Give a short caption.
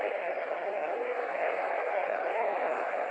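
Steady, even hiss of background noise that swells and eases slightly, with no bird calls.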